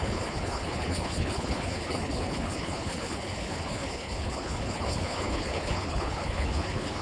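Seashore ambience: a steady wash of sea waves, with wind rumbling unevenly on the microphone.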